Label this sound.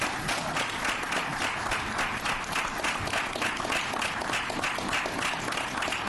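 crowd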